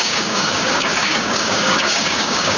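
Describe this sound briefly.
Automatic wire mesh welding machine running: a steady dense mechanical noise, with frequent sharp clicks through it.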